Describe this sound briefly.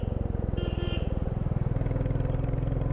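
Royal Enfield Classic 350's single-cylinder engine thumping through its exhaust on the move, its pitch climbing in each gear and dropping at each shift.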